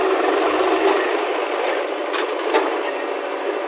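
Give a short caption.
Engines of a JCB 3DX backhoe loader and a Mahindra tractor running steadily while the backhoe loads earth into the tractor trolley.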